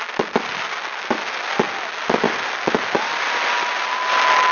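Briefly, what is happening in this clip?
Fireworks display: a dense, irregular series of bangs with crackling bursts.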